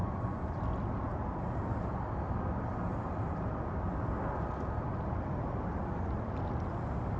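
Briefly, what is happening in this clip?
Steady low outdoor rumble and hiss of harbour ambience, even throughout with no single sound standing out.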